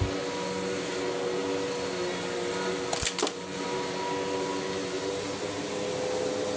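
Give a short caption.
Tornado CK14/1 commercial upright vacuum cleaner running steadily on carpet, a constant motor hum over airflow hiss.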